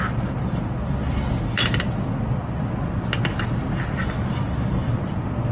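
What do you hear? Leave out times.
Handling noise of a plastic model-kit sprue being picked up and turned over on a cutting mat: a few soft clicks and taps.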